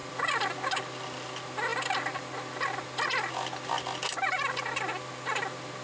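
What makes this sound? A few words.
sewing machine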